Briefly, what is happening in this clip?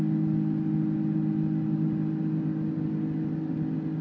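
Cabin noise of a Boeing 747-400 climbing out after take-off: the steady drone of its General Electric CF6-80C2 turbofan engines and airflow heard from a window seat, with several steady low hums.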